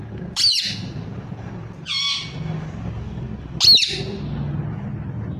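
Indian ringneck parakeet squawking three times: a sudden high, sharp call about half a second in, a slightly longer call about one and a half seconds in, and another sudden high, sharp call about three and a half seconds in.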